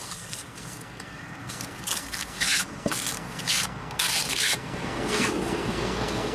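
Steel trowel scraping wet cement plaster, a series of rough scrapes at about one to two a second as mortar is scooped and worked onto the base of a concrete block foundation. There are a couple of sharp clicks of the trowel near the start.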